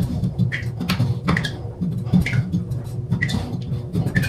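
A stiff sink angle stop valve being worked back and forth by hand, its handle and stem giving irregular small clicks and creaks, about two a second, as the frozen valve is coaxed free with its packing nut loosened.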